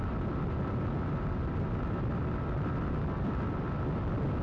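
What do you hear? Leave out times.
Mondial 125 KT's single-cylinder engine running hard at road speed, heard through a helmet camera with heavy wind rush on the microphone.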